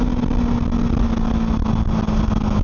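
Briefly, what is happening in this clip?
KTM Duke 390's single-cylinder engine running under way, over a steady low rumble.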